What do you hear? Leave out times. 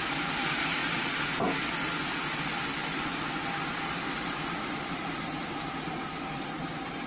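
Blended chili sauce frying as it is poured through a metal strainer into a hot steel stockpot.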